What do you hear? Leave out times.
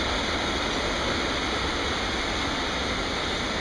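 Steady rolling rumble and hiss of a long freight train of bogie hopper wagons passing close by, with no single clanks standing out.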